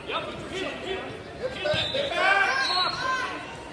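Voices of coaches and spectators shouting and talking in a large gym, with a loud raised voice from about halfway through. A single low thump comes just before it.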